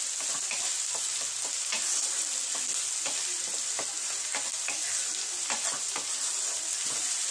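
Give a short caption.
Chopped onions sizzling in hot oil in a non-stick kadhai while a spatula stirs them, scraping and clicking against the pan. This is a steady sizzle, as the onions fry down until browned.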